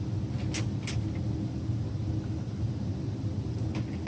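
Wire strippers clicking faintly a couple of times as they cut and pull insulation off the red fixture wires, over a steady low hum.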